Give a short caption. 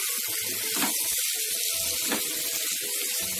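Kohlrabi and potato cubes sizzling in oil and masala in a frying pan as they are stirred with a spatula.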